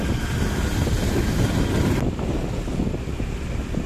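Wind buffeting the microphone of a phone filming from a moving vehicle, a loud, steady low rumble mixed with road noise. A hiss above the rumble drops away suddenly about halfway through.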